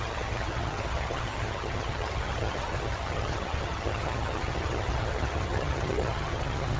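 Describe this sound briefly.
Steady rush of water from a small waterfall pouring over rock ledges into a stream, an even, unbroken splashing hiss.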